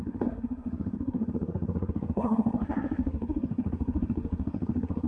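Yamaha XT660X's 660 cc single-cylinder four-stroke engine starting up and idling with a fast, even thudding pulse.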